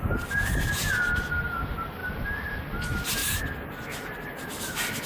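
A person whistling a wandering tune that steps up and down in pitch, with a few knocks and handling bumps under it.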